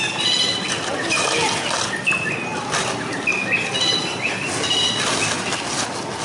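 Baby long-tailed macaques giving short, high-pitched squeals, repeated every second or so as they play-wrestle, with a couple of sharp rustles or knocks about one and a half seconds in.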